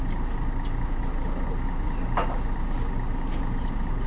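Close-up eating sounds of someone chewing mango and smacking their lips, with one sharp click about halfway through, over a steady low background noise.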